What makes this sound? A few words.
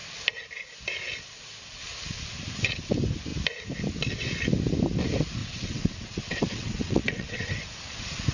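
stirring food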